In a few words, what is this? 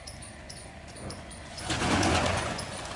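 pigeon wings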